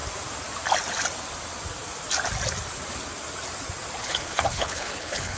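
River water sloshing and splashing around people wading chest-deep while handling a fishing net, with a few small splashes and drips over a steady hiss of water and low rumbles.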